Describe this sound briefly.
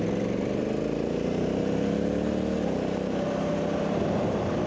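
Honda Africa Twin CRF1000's parallel-twin engine under way.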